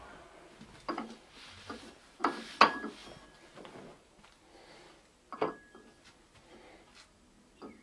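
Hard objects being handled and set down on a work surface: a handful of separate knocks and clinks, the loudest about three seconds in, two of them leaving a brief ringing tone.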